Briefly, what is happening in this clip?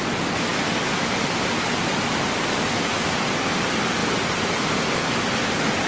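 Hirataki waterfall: water pouring down steadily in a dense, even rush of noise with no breaks or changes.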